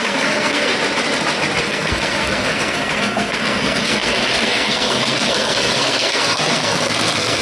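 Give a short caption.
00 gauge model locomotive pulling two coaches, its small electric motor whirring and its wheels rattling steadily over the track.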